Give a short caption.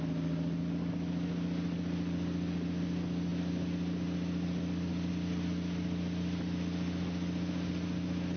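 Speedboat engine running steadily at speed, with the rush of water and spray along the hull.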